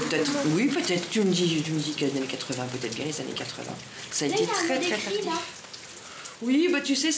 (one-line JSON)
{"title": "Randonnai, France - Etoile du Perche maison forestière", "date": "2014-02-13 15:45:00", "description": "Discussion sur la maison forestière de l'étoile du Perche, Zoom H6", "latitude": "48.62", "longitude": "0.65", "altitude": "302", "timezone": "Europe/Paris"}